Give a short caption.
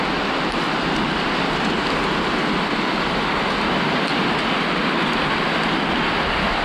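Steady wind buffeting the microphone over the wash of low surf, with a couple of faint ticks.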